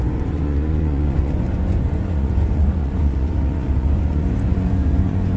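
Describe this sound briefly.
ATV engine running steadily while the vehicle drives along, a constant drone with heavy low rumble.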